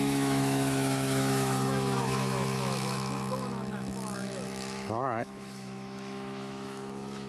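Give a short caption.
Saito 100 four-stroke glow engine on a large RC J3 Cub, opened up as the plane passes low and climbs away instead of landing.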